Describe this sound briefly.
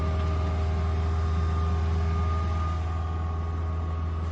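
Bobcat 743B skid steer's diesel engine running steadily, with a steady high whine above the engine note.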